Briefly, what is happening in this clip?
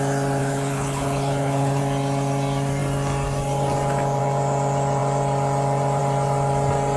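Small electric oil extractor pump, battery-powered, running with a steady buzzing hum as it sucks engine oil out of the engine into a canister.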